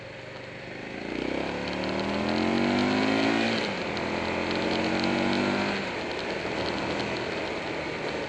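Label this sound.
motorcycle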